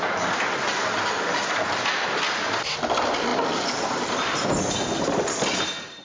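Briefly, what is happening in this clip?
Mechanical clattering and rumbling of a junk-built chain-reaction contraption's parts rolling and moving.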